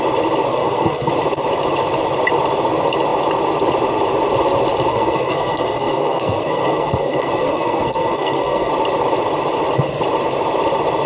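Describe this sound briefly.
Underwater ambience picked up by a submerged camera: a steady, muffled rush of water with scattered sharp clicks and pops.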